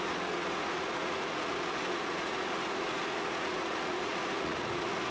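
Case IH 540 Quadtrac tractor's diesel engine idling steadily while it warms up after sitting unused for a while.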